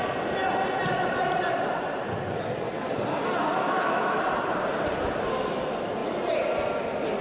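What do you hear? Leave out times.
Indistinct voices of coaches and spectators calling out, echoing in a large sports hall.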